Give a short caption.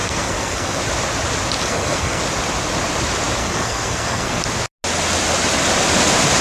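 Floodwater rushing steadily through a swollen creek, a continuous noise of turbulent water.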